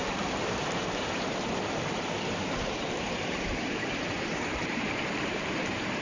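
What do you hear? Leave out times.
Shallow, fast rocky stream running over stones and boulders: a steady rush of water.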